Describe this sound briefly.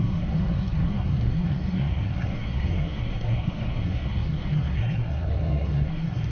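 A John Deere tractor's diesel engine running steadily under load while pulling a seed drill, heard from inside the cab as an even low drone with a faint thin whine above it.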